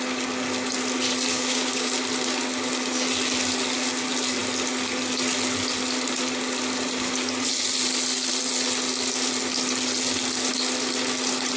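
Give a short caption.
Hot oil sizzling in a wok as cornflour-coated, marinated chicken pieces are dropped in one at a time to fry.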